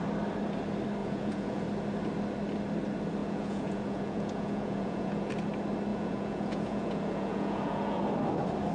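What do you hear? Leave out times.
Steady low hum of an idling vehicle engine.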